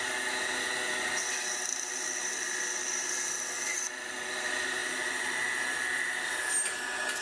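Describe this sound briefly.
Metal lathe turning a thin sheet-metal cup while a carbide cutting tool trims and bores it: a steady machining whine over scraping noise. The sound changes abruptly a few times.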